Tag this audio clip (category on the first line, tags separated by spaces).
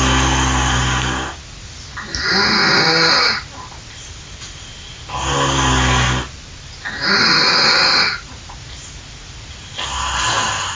Sound effects > Human sounds and actions
bedroom breathing human male man night rest sleep sleeping snore snoring voice